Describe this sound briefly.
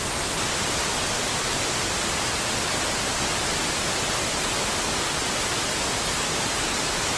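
Waterfall rushing, a steady unbroken hiss of falling water with no change in level.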